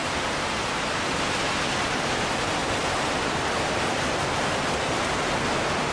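A steady, even hiss with no tones, beats or voices.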